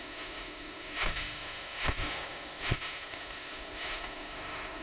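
Sheaves of harvested paddy beaten down by hand to thresh out the grain: three sharp thwacks about 0.8 s apart, each with a swish of straw, over a faint steady chirp of insects.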